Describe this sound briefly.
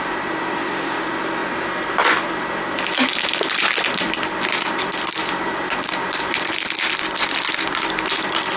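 Handling noise close to the microphone: quick clicks and crackles coming in a long spell.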